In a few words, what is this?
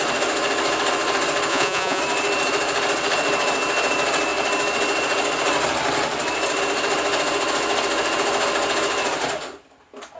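sewing machine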